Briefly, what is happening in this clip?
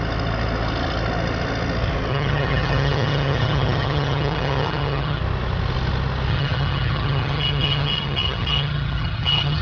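Diesel tractor engine running under load as it pulls a trailer up a dirt track.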